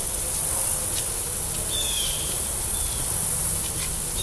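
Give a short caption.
Swamp forest ambience.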